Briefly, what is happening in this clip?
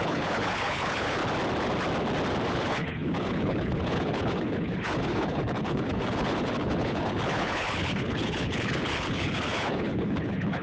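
A 6 hp Evinrude outboard motor running steadily, driving a small jon boat under way, with heavy wind buffeting the microphone.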